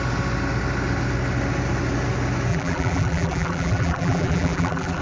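Farm machinery running steadily at constant speed: a heavy engine hum with a steady high whine over it.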